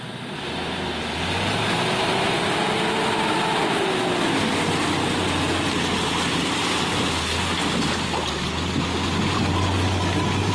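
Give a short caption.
Toyota Land Cruiser 75-series pickup engine working under load through deep mud ruts, its revs rising and falling again and again.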